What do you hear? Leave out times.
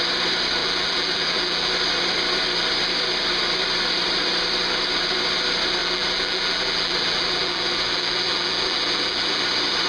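A 600-watt Nutribullet blender running steadily, its cup pressed down onto the motor base, blending banana, yogurt, orange juice and frozen strawberries into a smoothie.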